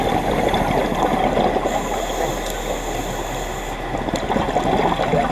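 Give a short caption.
Scuba diver breathing underwater through a regulator.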